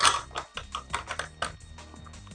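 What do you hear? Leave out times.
Hand tools, a screwdriver and a 10 mm spanner, clicking and tapping against small metal bolts and nuts while they are tightened.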